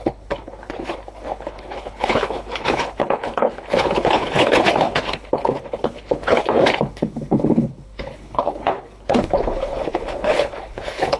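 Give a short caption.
Packaging being opened and handled: plastic and cardboard crinkling and rustling, with many short clicks and knocks as polyurethane engine-mount bushes and other parts are taken out and set down on a workbench.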